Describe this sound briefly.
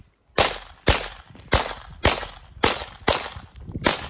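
Ten pistol shots fired in five quick pairs.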